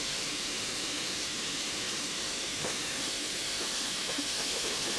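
Sliced tomatoes, peppers and meat sizzling in a hot pot: a loud, steady hiss, with a couple of faint clicks.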